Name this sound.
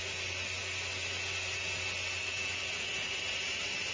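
power tool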